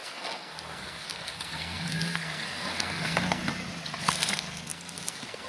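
Engine of an off-road competition vehicle running at low revs as it crawls slowly over rocks, its note swelling in the middle, with a few sharp clicks after the middle.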